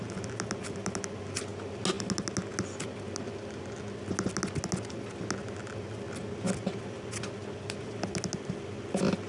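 Stylus tapping and scratching on a tablet screen during handwriting: light clicks in irregular clusters, the sharpest about two seconds in, over a faint steady hum.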